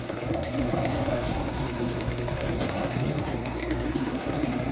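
Lionel Scale Hudson locomotive chassis with its shell off, running slowly along three-rail track: the steady whir of its electric motor and gearing with the light rattle of the drive wheels and side rods. The running gear is binding, which the owner hopes is only a bent side rod.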